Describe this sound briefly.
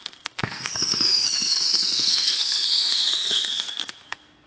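Mad Ox Pyro Fury 500-gram, 200-shot fireworks cake firing.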